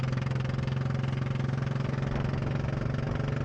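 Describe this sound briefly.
Go-kart engine running hard close to the microphone. Its pitch rises and falls gently as the kart is driven through a lap.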